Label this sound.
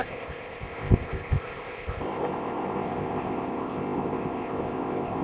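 river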